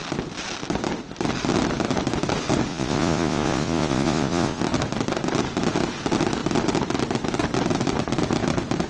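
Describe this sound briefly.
Fireworks display: a dense, unbroken string of pops and bangs from shells bursting into crackling white and red stars.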